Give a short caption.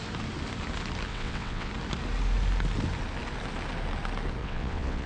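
Steady rain falling, an even hiss with scattered drop clicks, over a low rumble of wind on the microphone.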